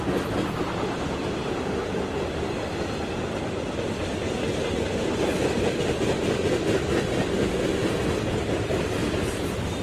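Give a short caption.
A freight train of hopper cars rolling past at close range, steel wheels clattering over the rail joints with a continuous rumble and rattle.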